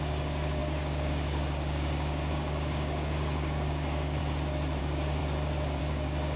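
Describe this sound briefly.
Large band sawmill running steadily as its blade cuts through a big log, a constant loud low hum from the machine under a steady haze of cutting noise.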